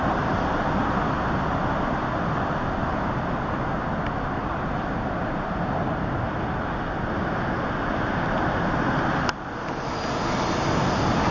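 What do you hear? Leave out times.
Metro-North commuter trains running past on the rails: steady rolling wheel-and-rail noise that changes abruptly a few times between passing trains.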